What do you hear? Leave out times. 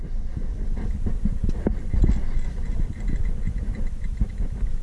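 Wind buffeting the microphone: an irregular low rumble with gusty swells.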